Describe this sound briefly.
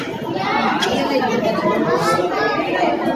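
Many people talking at once: indistinct, overlapping chatter of a crowd of visitors, with no single voice standing out.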